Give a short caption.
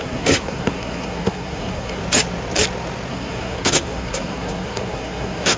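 Cordless DeWalt drill-driver running in two short bursts, backing screws out of a variable frequency drive's sheet-metal chassis. Many short clinks and taps of screws and metal parts being handled follow.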